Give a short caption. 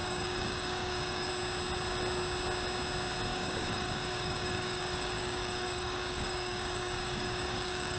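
RMRC Penguin FPV plane's electric pusher motor and propeller running at a steady cruise, with a constant whine and wind rushing over the onboard Mobius camera's microphone.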